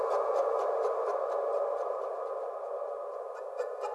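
Sikus (Andean panpipes) sustaining a dense, breathy cluster of held tones. A quick, even ticking, about six clicks a second, fades out early and comes back near the end.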